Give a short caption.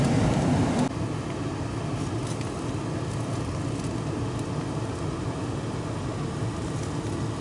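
Twin-engine jet airliner's engines rumbling steadily as it climbs away after takeoff.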